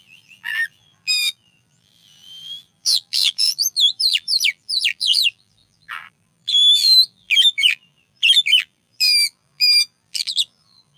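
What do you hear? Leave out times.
Oriental magpie-robin singing loudly and continuously: rapid phrases of sharp, varied whistles and chattering notes, with short pauses between phrases.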